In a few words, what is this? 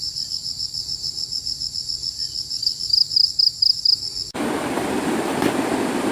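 insect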